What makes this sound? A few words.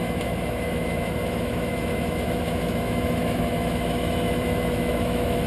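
engine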